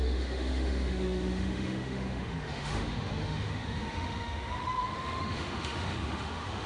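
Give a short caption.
London Underground electric train pulling out of a station platform, its motor whine rising in pitch as it accelerates away, over a low rumble.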